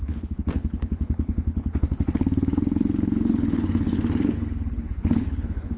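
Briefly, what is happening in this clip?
Motorcycle engine running as the bike rides off, its note swelling and easing in turns as the rider accelerates and lets off.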